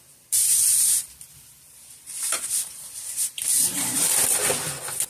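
Hands rubbing a peel-and-stick paper wallpaper panel flat against a wall: a short hissing swipe about half a second in, then softer rustling and handling of the paper sheet with a few light clicks.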